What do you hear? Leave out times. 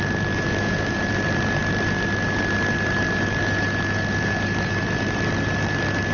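Helicopter in flight heard from inside the cabin: a steady low engine and rotor drone with a thin, steady high whine above it.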